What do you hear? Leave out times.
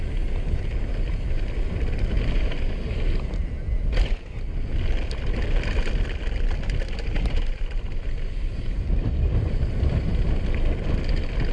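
Downhill mountain bike running fast on a gravel trail: wind buffets the action camera's microphone over the rumble of the tyres on loose gravel. Frequent knocks and rattles come from the bike as it goes over bumps.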